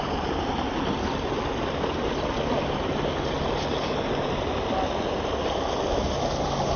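Water rushing steadily as it pours through a gap in the bank from a brimming channel into a pond after rain.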